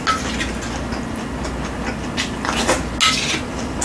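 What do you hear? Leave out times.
Scattered light clicks of a spoon and chopsticks against a plate of stir-fried kimchi.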